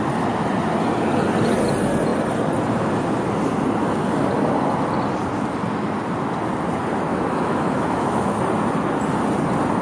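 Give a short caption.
Steady city road traffic: cars driving along the street close by.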